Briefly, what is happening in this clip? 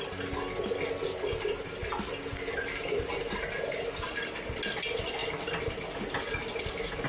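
A long stirrer being swirled around in water in a round glass fishbowl, clinking irregularly against the glass, as salt and medication drops are mixed into the water.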